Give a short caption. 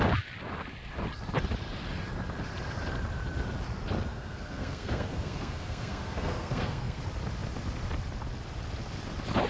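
Wind buffeting the camera microphone during paraglider flight: a heavy, steady low rumble throughout, broken by a few sharp knocks.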